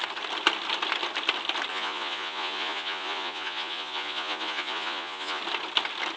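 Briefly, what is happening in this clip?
Steady rain falling in a garden, a constant hiss of drops thick with small, sharp ticks as they strike nearby surfaces.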